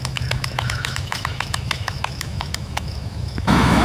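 A run of sharp, quick clicks that gradually slow down, about nine a second at first and about five a second by the end, stopping about three seconds in.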